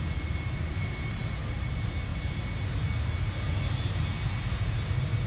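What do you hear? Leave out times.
Embraer ERJ-195LR's twin turbofan engines spooling up for takeoff.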